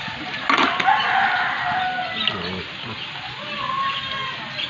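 Chickens in the background, with a rooster crowing and hens clucking. A sharp click about half a second in is the loudest sound.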